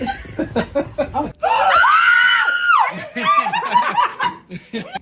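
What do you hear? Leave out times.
Excited, high-pitched screams and squeals of surprise from several people, in repeated outbursts with laughter and exclamations between.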